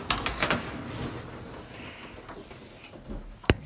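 A closet door being moved open, with rustling and scraping handling noise, a few soft knocks about half a second in, and two sharp clicks near the end.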